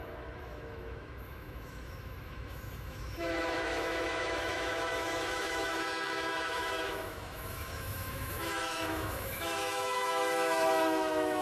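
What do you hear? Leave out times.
A freight locomotive's multi-note air horn blows long blasts as the train approaches.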